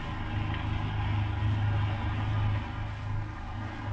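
Steady low hum with hiss and surface noise from an old recording, with no words and no distinct events.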